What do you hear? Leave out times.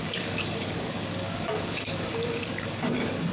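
Hot oil in a kadai sizzling and crackling softly, with oil dripping back into the pan from a wire skimmer full of deep-fried pakoras.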